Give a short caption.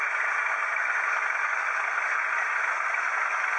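OO-gauge model train running along the track: a steady whirring noise of the locomotive's motor and the wheels on the rails, heard close up from a camera riding on a low wagon.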